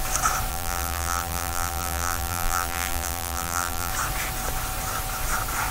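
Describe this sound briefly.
Pencil writing on paper.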